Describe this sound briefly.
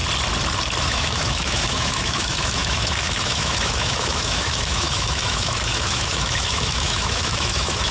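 A thin stream of water pouring into a pond, trickling and splashing steadily.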